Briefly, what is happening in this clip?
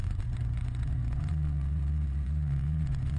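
Dirt bike engine running close to the microphone while riding, its pitch rising and falling with the throttle.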